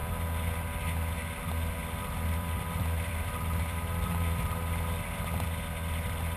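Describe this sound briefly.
Kawasaki 1100 ZXi jet ski's three-cylinder two-stroke engine running loud and steady at cruising speed, about 35 mph while towing a water skier, with wind noise on the microphone.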